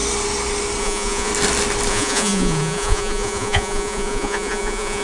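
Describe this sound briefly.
Chopsticks clinking and scraping against a stainless steel pot and a kimchi jar as kimchi and pork are stirred.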